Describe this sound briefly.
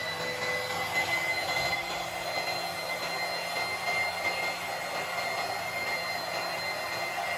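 Lab emulsifying homogenizer mixer running in a plastic beaker of liquid.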